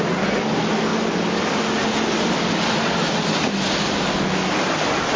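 A center-console boat's quad outboard engines running at speed, a steady drone that wavers slightly in pitch, over the rushing of water and wind.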